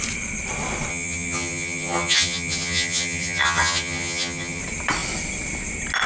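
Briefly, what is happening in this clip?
Irregular clicks and taps of a small kitchen knife and shallots against a glass plate as shallots are peeled and sliced by hand. Behind it, night insects, crickets by their sound, keep up a steady high drone.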